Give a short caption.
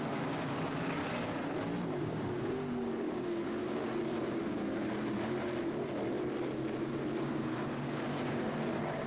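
A pack of 604 crate late model race cars, each with a small-block V8, running at racing speed on a dirt oval. The engines keep up a loud, steady mass of sound, and their pitch keeps rising and falling as the cars throttle through the turns and down the straights.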